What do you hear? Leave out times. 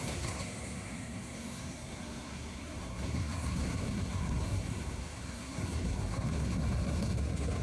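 Demolition excavators, a Volvo among them, working a concrete viaduct.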